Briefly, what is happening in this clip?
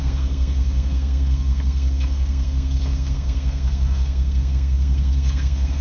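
A fishing boat's engine running steadily with a low hum.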